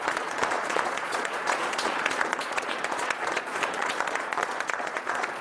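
Audience applauding: a long, steady round of clapping from a roomful of people.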